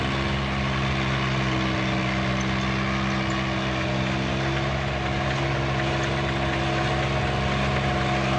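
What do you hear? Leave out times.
Mitsubishi Shakti 18.5 hp tractor's diesel engine running steadily under load, driving a rotavator that is tilling the soil.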